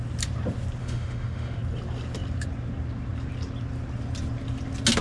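Boat motor running steadily at low speed, a steady low hum, with a few faint ticks and a sharper tick near the end.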